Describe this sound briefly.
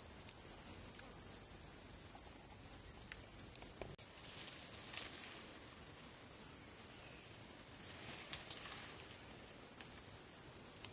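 Steady, high-pitched insect chorus that drones without a break, with faint scattered rustles and taps beneath it.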